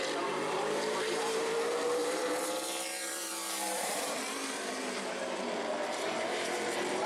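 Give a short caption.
Super late model stock car's V8 engine at full throttle on a qualifying lap, its pitch climbing as it accelerates.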